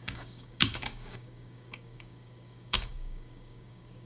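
A handful of separate computer keyboard key presses, sharp clicks spread out rather than steady typing, the loudest about a second in and about three seconds in.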